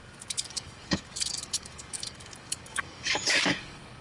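Small clicks and ticks of a hand tool and fingers handling the thin wire leads of the hot end's heating resistors, with a sharper tap about a second in and a brief rustling scrape about three seconds in.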